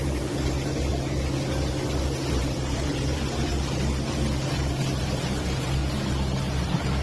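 Tourist boat's engine running steadily with a low, even throb of about three beats a second, under a constant rush of wind and water.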